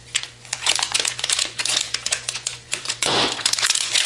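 Crinkling of thin plastic packaging as sealed blue pouches and small packets are handled, in many short crackles, with a louder rustle about three seconds in.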